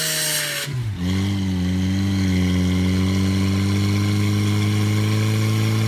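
Portable fire pump's small engine running hard. About a second in, a loud hiss cuts off and the engine dips, then it climbs back to a steady high speed as the pump draws water from the tank through the suction hose.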